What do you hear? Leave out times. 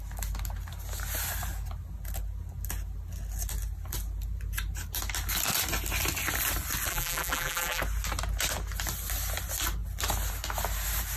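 Magazine pages rustled and crinkled under the hands, with one page turned over, in bursts of crisp paper noise separated by short pauses.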